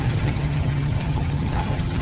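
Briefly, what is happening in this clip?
Steady low rumble of a car's engine and tyres on a wet road, heard inside the cabin, with a few faint ticks of rain on the windshield.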